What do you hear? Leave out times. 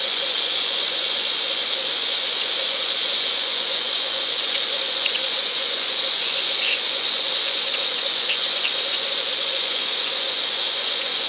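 Steady underwater hiss with a high, even hum, recorded by a GoPro lying underwater in its sealed housing.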